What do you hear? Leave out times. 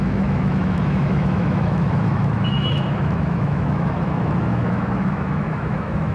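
Heavy trucks' diesel engines running at low speed as they pass, over continuous road traffic noise.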